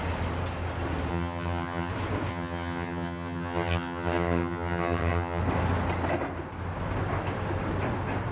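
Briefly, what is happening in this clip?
Caterpillar high-reach demolition excavators running, a steady low diesel drone, while concrete is broken from the tower and debris clatters and crunches down.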